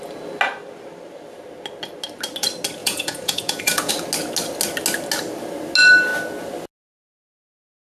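Raw eggs being beaten in a glass bowl with a wooden utensil, heard as a quick run of clinks against the glass, about four a second and getting louder. Near the end comes one loud ringing tap on the bowl.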